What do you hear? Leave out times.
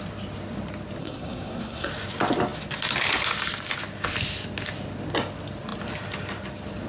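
Plastic LEGO bricks being handled and pressed together by hand: scattered sharp small clicks.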